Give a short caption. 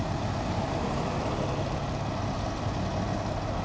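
A fire engine's diesel engine idling in a steady rumble, broken by a few sharp knocks and clicks.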